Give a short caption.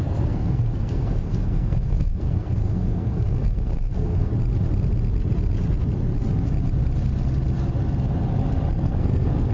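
Car engine and tyre noise heard from inside the cabin while driving, a steady low drone whose engine note rises and falls gently with speed.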